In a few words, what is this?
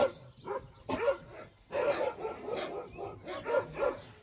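puppy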